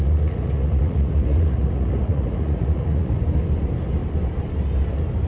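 Snowplow truck running at speed through snow drifts, heard from inside the cab: a steady low engine and road rumble.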